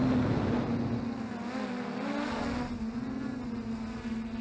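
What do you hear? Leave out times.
F450 quadcopter's electric motors and propellers humming steadily, heard from the onboard camera.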